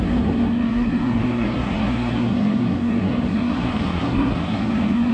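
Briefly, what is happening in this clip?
Engine and propeller of an open-cockpit ultralight aircraft droning in flight, with wind rushing past.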